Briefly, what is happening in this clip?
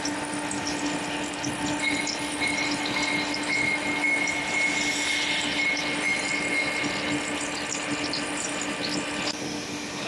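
Metal lathe turning a large steel cone-crusher shaft: a steady machine hum under the hiss of coolant spraying on the cut.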